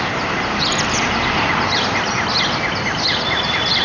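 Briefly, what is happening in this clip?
Several songbirds chirping and singing, many short quick chirps overlapping throughout, with a rapid steady trill coming in now and then, over a faint even background hiss.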